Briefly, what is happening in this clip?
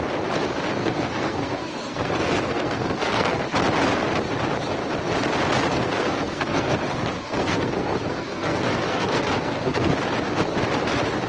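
Wind buffeting the microphone over the steady running noise of an express passenger train at speed, heard from an open coach door.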